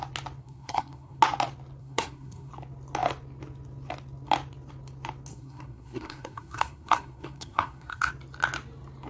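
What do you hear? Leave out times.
Close-miked biting and chewing of hard slate pieces: many sharp, dry crunches in quick succession. A steady low hum runs underneath.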